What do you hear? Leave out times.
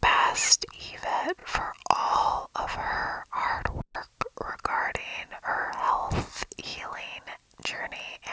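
Unintelligible ASMR whispering close to the microphone, breathed into a cupped hand and a rhinestone-covered box held at the lips, with many sharp mouth clicks.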